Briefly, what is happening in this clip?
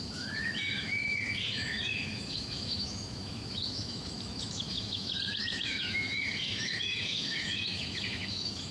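Several birds singing in short whistled phrases and fast trills over a steady high tone.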